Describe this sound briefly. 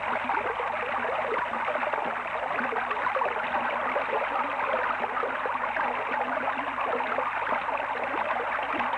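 Water rushing and splashing off a turning wooden mill water wheel, a steady even noise.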